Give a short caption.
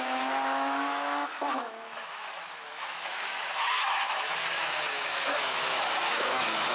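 Rally cars at full throttle, one after another, with engines revving hard, rising in pitch through each gear and dropping on the lift or shift, and tyres squealing and skidding.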